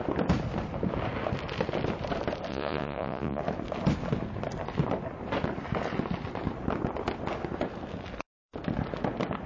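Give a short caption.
Fireworks and firecrackers going off in a dense, continuous barrage of bangs and crackling, with no pause between reports.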